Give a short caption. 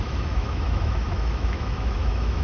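An engine idling, heard as a steady low rumble, with a faint steady high tone above it.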